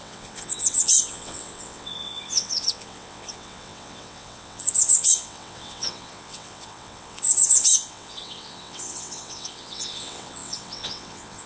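A small songbird calling in three bursts, each a quick run of about four high, falling chirps, with a few softer high calls between them, over a faint steady background hiss.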